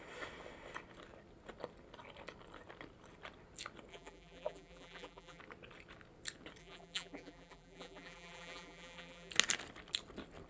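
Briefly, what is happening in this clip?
A person biting into and chewing crispy boneless fried chicken wings and fries close to the microphone. Irregular crunchy bites come between stretches of chewing.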